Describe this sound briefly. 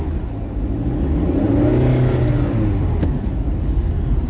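Car engine heard from inside the cabin as the car pulls away and accelerates.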